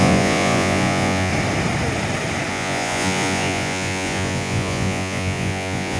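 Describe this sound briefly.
Small sea waves breaking on a sandy shore and washing up the beach.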